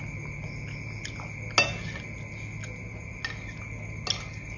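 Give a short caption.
Spoon clinking and scraping against a ceramic soup bowl: a few separate sharp clinks.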